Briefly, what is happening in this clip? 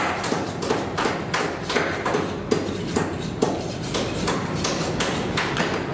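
Knives striking plastic cutting boards as several butchers cut up meat together.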